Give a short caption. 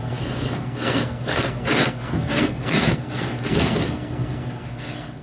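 Cordless drill boring holes through an OSB board in several short runs, the bit grinding through the wood strands. These are starting holes for a jigsaw blade.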